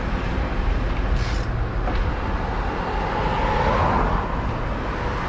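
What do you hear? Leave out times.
Car driving on a road, with steady tyre and engine noise.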